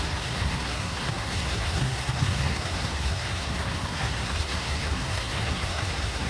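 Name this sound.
water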